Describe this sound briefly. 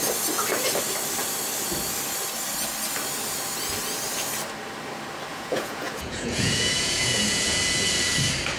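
LEGO Mindstorms robot's electric motors and plastic gears whirring as it drives and pushes balls across a wooden table, with light rattles and ticks.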